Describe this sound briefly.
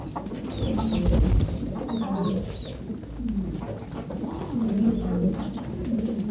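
A flock of domestic pigeons cooing low while they jostle and flap their wings.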